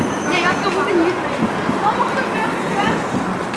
Lively street ambiance into one of the main commercial street of the center of Amsterdam.
Amsterdam, Netherlands, 28 March 2019